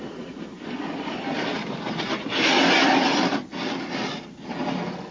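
Two-man bobsled running down the ice track, its steel runners giving a rushing rumble that builds, is loudest about two and a half seconds in, and fades away before the end.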